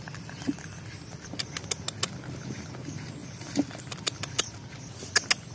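Rooster pecking ripe mango pulp from an open hand: irregular sharp pecking clicks, some coming in quick runs of several.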